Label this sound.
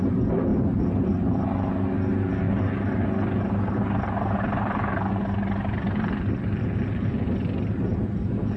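helicopter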